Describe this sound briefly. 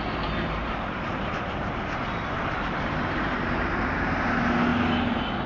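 Street traffic with three-wheeled auto-rickshaws and small goods carriers passing close by, their engines running steadily.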